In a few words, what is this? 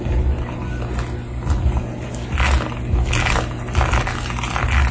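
pouring water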